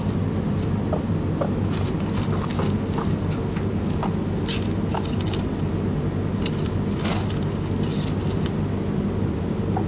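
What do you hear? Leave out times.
Scattered short rustles and scratches from a young guinea pig moving about on paper and bedding inside its netted pen, over a steady low hum.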